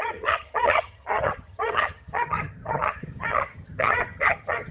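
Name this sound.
dog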